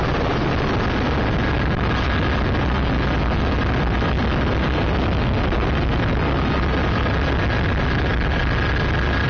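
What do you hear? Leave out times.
Helicopter cabin noise in flight: the engine and rotor running steadily, loud and unvarying.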